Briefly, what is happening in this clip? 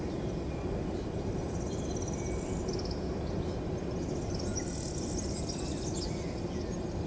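Birds chirping and trilling at intervals over a steady low background hum of outdoor morning ambience.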